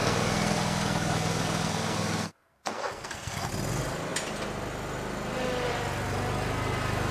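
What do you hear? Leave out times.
A John Deere X304 lawn tractor's engine idling.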